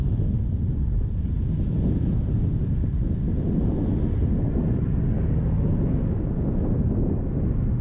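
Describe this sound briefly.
Wind buffeting the microphone of a camera riding on a moving bicycle, a steady low rumble.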